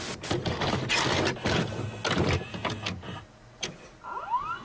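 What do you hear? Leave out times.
A videotape cassette mechanism loading and starting to play. Clicks and clunks of the cassette going in come first.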